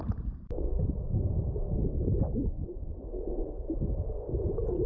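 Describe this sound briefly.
Muffled underwater sound picked up by a submerged camera in a pool: low gurgling and bubbling with scattered sharp clicks and knocks.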